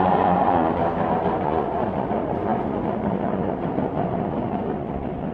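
Motorcycle engines running inside a steel-mesh globe-of-death cage, a dense mechanical din that grows steadily fainter.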